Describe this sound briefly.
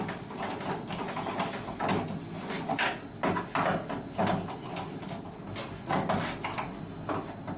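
Screwdriver working the roller adjustment screws in the bottom rail of a sliding patio door's sash, giving irregular clicks and knocks from the tool and sash.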